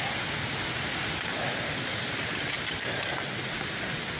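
Hiker's footsteps over a root-covered forest trail, with a few faint sharp clicks, over a steady rushing background noise.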